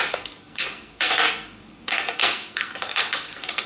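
Plastic lipstick tubes clicking and clattering against one another and a clear acrylic organizer tray as they are moved around by hand, in about five short clusters of clicks.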